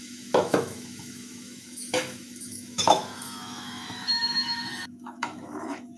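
A spoon stirring and scraping a tomato and cornflour mixture in a non-stick pan, with a few clinks and scrapes of the spoon against the pan about a second apart, over a steady low hum.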